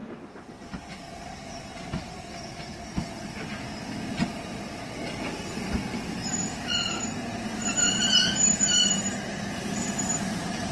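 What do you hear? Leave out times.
Model steam locomotive hauling a train of loaded coal wagons: a low steady rumble of wheels on the track.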